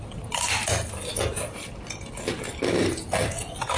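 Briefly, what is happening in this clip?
A person biting and chewing hard white ice.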